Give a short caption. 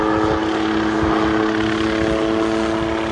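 Hughes OH-6 Cayuse helicopter flying past: a steady turbine whine over the beat of the rotor.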